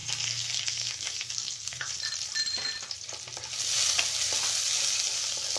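Chopped onion and garlic sizzling in hot ghee in a kadai, stirred with a wooden spatula that scrapes and taps against the pan. The sizzle grows louder about three and a half seconds in.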